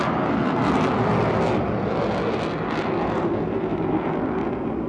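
Loud, rough jet noise from the Avro Vulcan's four Rolls-Royce Olympus turbojets as the delta-wing bomber passes overhead, easing slightly near the end.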